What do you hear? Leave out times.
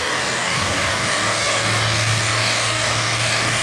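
Twin-turbocharged Dodge Challenger Hemi V8 running on a chassis dyno.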